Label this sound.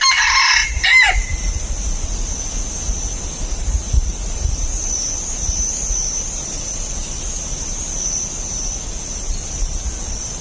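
rooster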